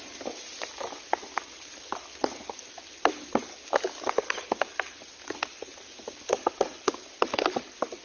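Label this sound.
clicks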